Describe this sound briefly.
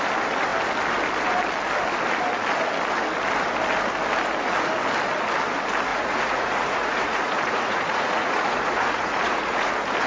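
Large audience applauding steadily, with a few short calls rising above the clapping.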